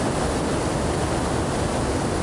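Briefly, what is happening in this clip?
Steady rush of river water pouring over a low weir, an even, unbroken noise.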